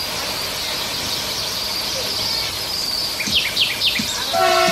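Nightingale singing over a steady outdoor background, with a quick run of falling notes about three and a half seconds in; about a second later a train's horn sounds in one short blast of just under a second.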